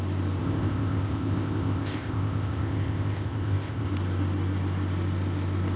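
Steady low hum of kitchen machinery, with a few faint soft clicks.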